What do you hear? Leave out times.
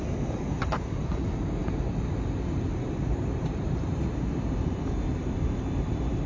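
Jet airliner cabin noise on approach to landing: the steady, dense rumble of the jet engines and rushing air.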